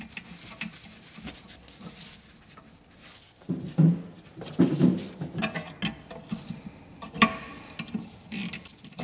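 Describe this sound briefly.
A new brake caliper handled and slid into place over the rear brake disc.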